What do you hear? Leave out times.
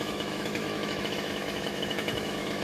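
Chainsaw running steadily as it cuts a section off the top of a standing pine trunk.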